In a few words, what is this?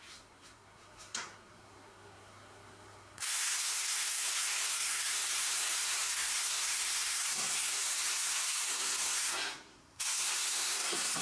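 air gun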